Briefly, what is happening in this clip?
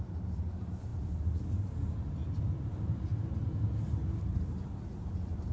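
A car being driven, heard from inside the cabin: a steady low rumble of engine and tyres on the road.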